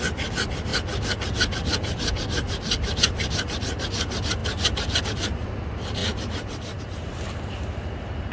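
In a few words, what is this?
hand saw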